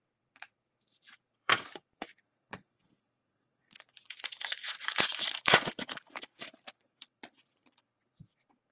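Hockey card pack wrapper torn open and crinkled for about two and a half seconds, from about three and a half seconds in. Before and after it come scattered light clicks and snaps of cards being handled.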